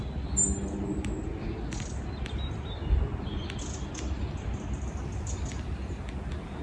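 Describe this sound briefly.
Outdoor ambience of birds giving scattered short, high chirps.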